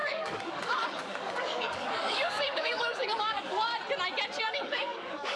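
Several voices talking and exclaiming over one another, too jumbled for clear words.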